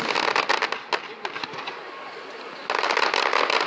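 Fireworks crackling: dense, rapid pops from bursting shells, thinning out in the middle and flaring up again in a second thick flurry a little under three seconds in.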